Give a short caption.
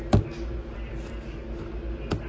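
Wire whisk stirring thick cream cheese icing in a plastic tub, knocking against the tub's side with about six sharp, irregular clicks over a steady low hum.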